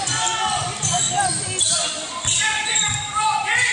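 A basketball being dribbled on a hardwood gym floor, with repeated short bounces, in a large echoing gym.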